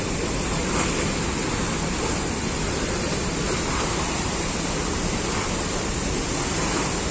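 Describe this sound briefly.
Water released through the open sluice gates of a masonry dam, rushing and churning as whitewater in the river below, a steady unbroken noise.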